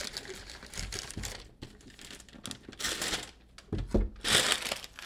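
Gift wrapping paper being torn open and crumpled by hand, in several bursts of crinkling and tearing, with a couple of low thumps about three and a half seconds in.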